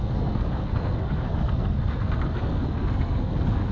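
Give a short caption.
Wind buffeting the microphone of a moving vehicle, a steady low rumble with road and vehicle noise underneath.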